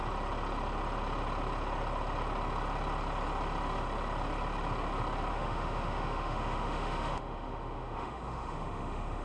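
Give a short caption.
Heavy wrecker's diesel engine running steadily under load while its winches pull a rolled dump truck upright.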